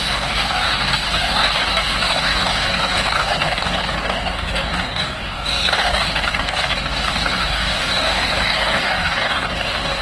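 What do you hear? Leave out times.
Steady running of heavy construction machinery, the truck-mounted concrete pump and concrete mixer truck working during a concrete pour, with a faint steady high whine.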